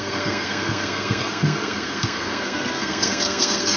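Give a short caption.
Chef's knife chopping through a corn cob on a bamboo cutting board.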